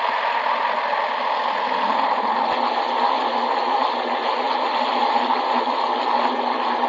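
Greenworks 80-volt cordless pressure washer running steadily, its turbo nozzle jetting water into a partly filled bucket: the pump's drone blended with the hiss and splash of the jet in the water.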